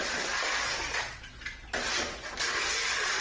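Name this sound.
wiping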